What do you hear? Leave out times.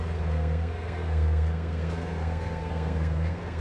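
Caterpillar skid-steer loader's diesel engine running steadily with a loud, even low hum while the machine drives off.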